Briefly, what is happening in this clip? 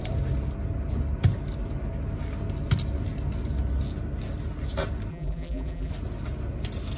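Small hand tools working on an iPhone 8 Plus during repair.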